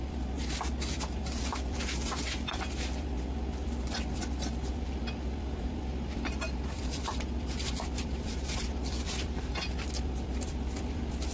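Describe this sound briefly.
Light clicks and taps of vegetables being handled and set down on a wooden cutting board and in a ceramic baking dish, over a steady low hum.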